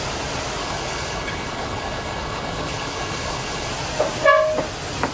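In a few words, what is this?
horn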